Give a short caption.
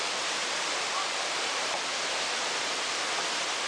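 Small waterfall pouring over rocks into a shallow pool: a steady, even rush of water.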